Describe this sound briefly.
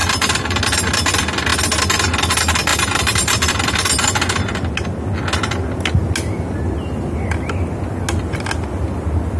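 A wooden torsion ballista being spanned with a hand lever, its drawing mechanism giving rapid trains of sharp clicks like a ratchet and pawl.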